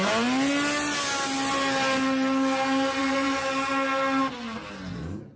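A car engine revving up, holding a steady high pitch for about three and a half seconds, then dropping in pitch and fading out near the end.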